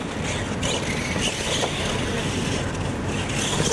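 Radio-controlled monster trucks racing across concrete: a steady noisy rush of their motors and tyres.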